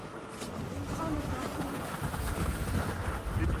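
Indistinct distant voices, with wind buffeting the microphone in an uneven low rumble that grows toward the end.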